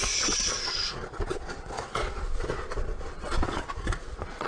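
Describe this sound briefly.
Cardboard packaging being handled and unfolded: irregular rustles, scrapes and light knocks.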